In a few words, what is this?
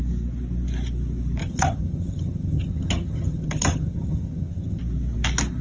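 playing cards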